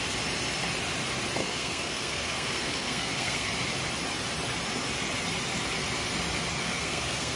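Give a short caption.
Steady rushing hiss of air or gas flow, unchanging throughout.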